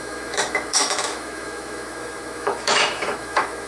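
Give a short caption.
Clicks and metallic clatter of spring clamps being squeezed open and re-seated, with aluminium pads set down under them on the fixture.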